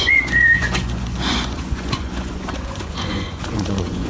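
A person whistles briefly for a dog: a short high whistle in two quick notes in the first second, then only faint outdoor background.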